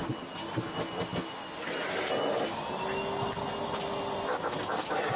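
Cylinder vacuum cleaner running with a steady high whine while its hose nozzle is worked over the cloth bag of a vintage Hoover Junior to suck the dust off. The suction gets louder about one and a half seconds in and takes on a low steady hum as the nozzle seals against the fabric. Scraping and rustling of the nozzle on the cloth follows near the end.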